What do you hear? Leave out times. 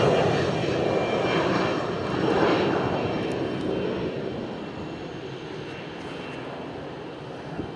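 Twin Pratt & Whitney PW530A turbofans of a Cessna Citation Bravo business jet at takeoff power.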